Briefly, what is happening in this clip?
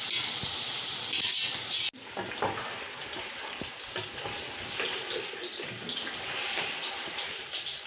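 Chicken sizzling as it fries in a metal cooking pot.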